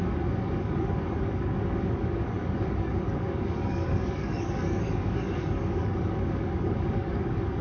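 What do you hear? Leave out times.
Steady cabin roar of an Airbus A321neo climbing after takeoff, heard inside the cabin over the wing: its Pratt & Whitney geared turbofan engines and the rushing air make a deep, even rumble with a few faint steady tones on top.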